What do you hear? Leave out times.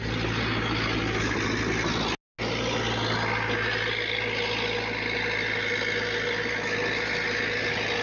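Diesel engine of a small Komatsu D20P crawler bulldozer running steadily under load while pushing soil.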